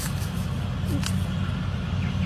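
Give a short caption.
Steady low outdoor rumble, with a few faint clicks.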